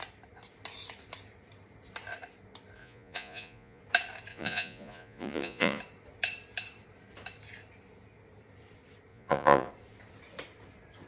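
Metal spoon scraping and clinking against a glass bowl and a small wire-mesh strainer as orange peel is scraped out of the bowl, a run of irregular clicks and scrapes, the loudest a little after three-quarters of the way through.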